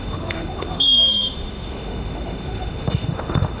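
A referee's whistle blows once, briefly, about a second in. About two seconds later come two sharp thumps half a second apart, the football being struck and then hitting the goal as it goes in, followed near the end by players laughing and shouting.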